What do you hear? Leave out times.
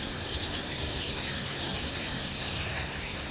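Woodland ambience: birds chirping in many short falling calls over a steady high insect drone.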